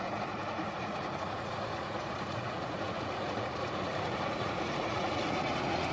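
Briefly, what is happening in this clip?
Sonalika DI 750 III diesel tractor engine running steadily under load while pulling a rotavator through dry soil.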